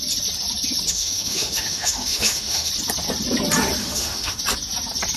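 Steady outdoor background noise with scattered light clicks and knocks, a little louder about three and a half seconds in.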